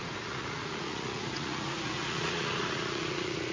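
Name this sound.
vehicle engine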